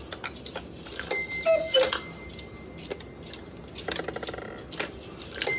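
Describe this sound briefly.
Hönes eight-day chalet cuckoo clock striking.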